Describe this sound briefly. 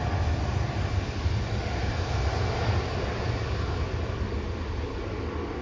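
Airbus A320's jet engines at takeoff thrust during the takeoff roll and lift-off.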